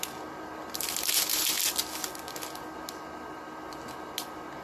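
Small plastic packets of diamond-painting drills crinkling as they are handled, with a burst of rustling about one to two seconds in, then a few light clicks.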